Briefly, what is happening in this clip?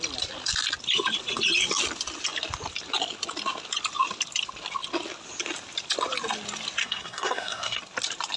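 People biting into and chewing fried bottle-gourd fritters.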